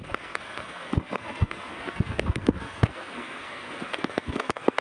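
Heavy rain drumming on a corrugated metal roof: a steady hiss crossed by many sharp, irregular taps and knocks.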